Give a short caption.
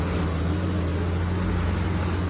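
Heavy diesel engine of earthmoving machinery running steadily under load.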